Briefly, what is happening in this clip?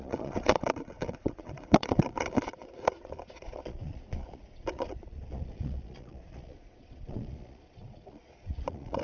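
Irregular knocks, thumps and rubbing of gear and the catch being handled on a small fishing boat, some right at the camera as a hand moves over it, over a low rumble of water and wind.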